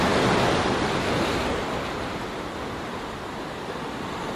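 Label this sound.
ocean waves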